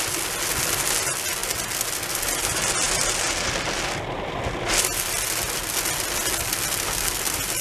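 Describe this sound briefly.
Heavy rain pelting the roof and windshield of a moving car, heard from inside the cabin as a dense, steady drumming hiss.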